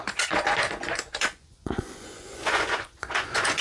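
Stacks of heavy poker-chip game tokens clicking and clattering in a clear plastic tray as it is lifted and set down, with light knocks of the tray against the box insert. The clicks come in a quick run at first and again near the end.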